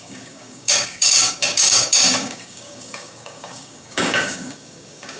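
Metal screwdriver working the screws that hold the ceiling fan's blades to the motor housing, with metallic scraping and clinking. A quick run of about four short scrapes comes a little over half a second in, and one more follows about two seconds later.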